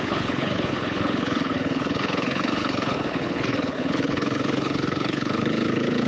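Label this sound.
dirt bike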